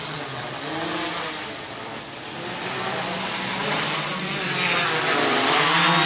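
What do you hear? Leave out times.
Quadcopter's electric motors and propellers buzzing in flight, growing louder as it approaches, the pitch wavering as the motor speeds change.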